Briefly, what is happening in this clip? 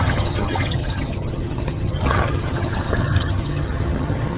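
Water trickling and splashing as a freshly caught crucian carp is put into a keepnet in the shallows, with a steady high-pitched trill behind it.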